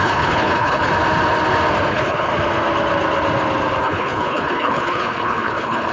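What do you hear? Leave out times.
Sur-Ron X electric dirt bike's motor and drivetrain whining while riding, several steady tones that drift gently up and down in pitch with speed, over a continuous rush of wind and tyre noise.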